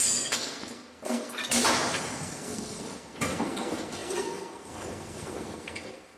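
Hard-shell suitcase being set into a child's pull wagon: several clattering knocks and scrapes, the loudest about one and a half seconds in, with the wagon rattling.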